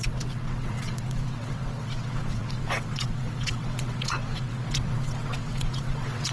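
An engine running at a steady low hum, with scattered short clicks and taps over it.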